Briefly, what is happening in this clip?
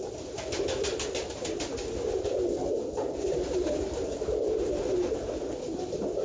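Several Alföldi-Körösi tumbler pigeons cooing at once, their low calls overlapping into a continuous, unbroken chorus.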